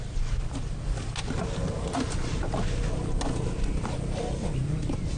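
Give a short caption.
Asian elephants feeding on a pile of fruit, vegetables and banana leaves: scattered crunching and crackling snaps as they break up and chew the food, over a low steady rumble.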